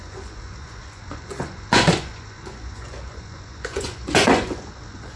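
Small plastic water bottle, partly filled, hitting a tile floor in bottle flips: a hard clatter with a quick bounce about two seconds in, and another about four and a half seconds in.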